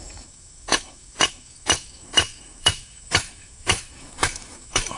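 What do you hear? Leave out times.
Electric-fence ground rod being driven into the ground with a hammer.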